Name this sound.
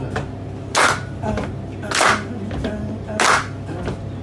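clapping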